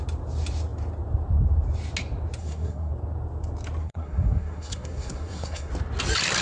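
Small clicks and knocks of a cordless drill being handled and fitted into a home-made chain-drive pusher on a sled handle, over a steady low rumble. Near the end comes a loud, harsh rushing noise.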